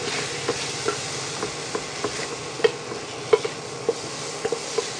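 Spatula stirring a spiced onion-tomato mixture frying in a stainless steel pan: a steady sizzle, with irregular taps of the spatula against the pan and two louder knocks around the middle.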